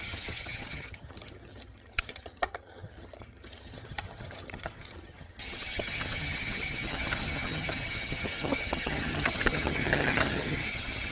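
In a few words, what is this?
mountain bike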